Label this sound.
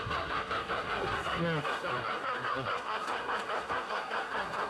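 model train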